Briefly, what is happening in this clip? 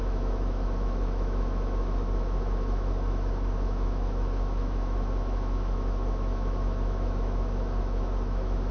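Steady droning hum of an idling engine, with a deep low rumble and several steady higher tones that do not change.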